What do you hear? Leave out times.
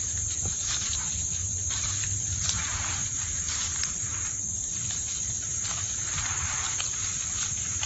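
An opossum shuffling through dry leaf litter: faint, irregular rustles and a few light twig ticks, over a steady high-pitched insect drone.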